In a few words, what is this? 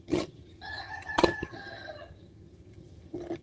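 rooster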